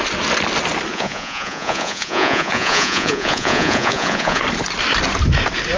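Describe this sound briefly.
Mountain bike rolling over loose, stony dirt, with the tyres crunching and the frame and parts rattling in many small clicks and knocks.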